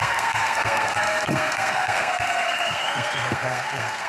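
Theatre audience applauding, with the claps dense at first and thinning out as the applause dies down.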